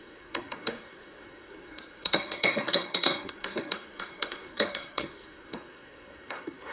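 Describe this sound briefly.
Metal spoon stirring a thick creamy mushroom sauce in an enamel pot, scraping and clinking against the pot.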